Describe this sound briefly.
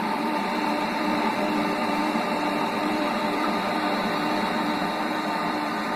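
GE GeoSpring hybrid heat-pump water heater running with its heat pump on: a steady mechanical hum.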